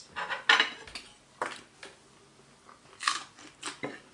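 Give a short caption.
Chewing and crunching of food at close range, with a few sharp clinks of a fork on a plate.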